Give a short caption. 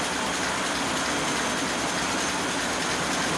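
Burmeister & Wain seven-cylinder two-stroke marine diesel (DM742 VT2 BF90) running steadily: a loud, unbroken engine-room din, heard close to the engine's valve gear.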